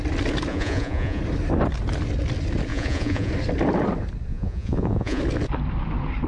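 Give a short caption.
Downhill mountain bike descending a dirt trail: wind buffeting the chest-mounted action camera over a low rumble of tyres on the ground, with many short clattering knocks as the bike rattles over bumps.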